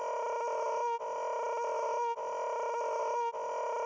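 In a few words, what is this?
buzzing tone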